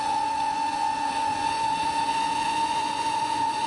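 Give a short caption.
Motor and propeller of a radio-controlled aircraft, whining loudly at a steady high pitch.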